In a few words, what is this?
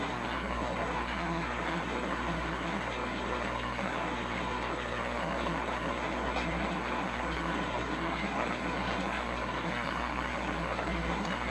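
hum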